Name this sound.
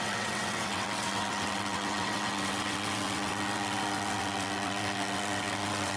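machinery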